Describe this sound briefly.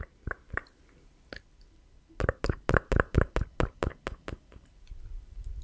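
Close-miked ASMR mouth sounds.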